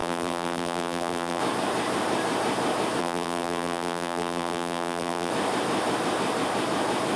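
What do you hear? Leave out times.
Diesel engine of a Sri Lanka Railways Class M10A (WDM3D) locomotive running steadily, heard close up as a dense, even, loud noise with a lot of hiss.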